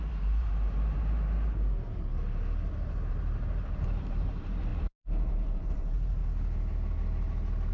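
Tow truck's engine running with a steady low drone, cut off for an instant a little past halfway.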